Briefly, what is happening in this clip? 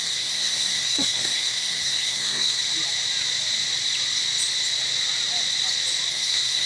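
Steady insect chorus: one continuous high-pitched drone at an even level.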